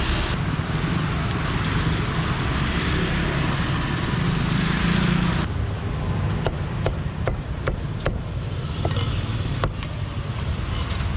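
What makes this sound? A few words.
meat cleaver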